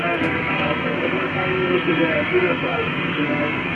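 Icom IC-7300 HF transceiver's speaker carrying a weak single-sideband voice signal, faint speech half-buried in steady receiver hiss. It is received on a 20-meter antenna while the radio is tuned to the 17-meter band.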